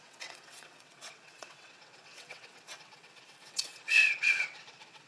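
A dog lapping water from a plastic mug: faint wet clicks about every half second. Two short high-pitched squeaks come a little after three and a half seconds in and are the loudest sound.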